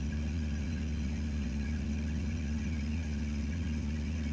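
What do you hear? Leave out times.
Kubota L5018 tractor's diesel engine running steadily while it works a flooded rice paddy.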